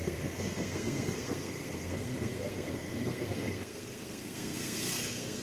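Motorcycle engine running while riding along a road, easing off about three and a half seconds in. Shortly after, a brief hiss as an oncoming motorcycle passes close by.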